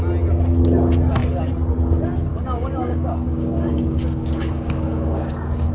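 Distant voices of players calling out over a steady low hum, with a few sharp taps scattered through.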